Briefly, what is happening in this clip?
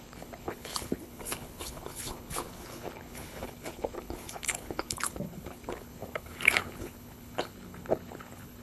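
Close-miked chewing of a bite of Pizza Hut pizza: a steady run of wet mouth clicks and small crunches of crust.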